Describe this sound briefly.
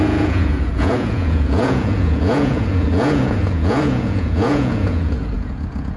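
Honda CB1300 Super Four (SC40) inline-four running through a LAZE 4-2-1 full exhaust, with the throttle blipped repeatedly.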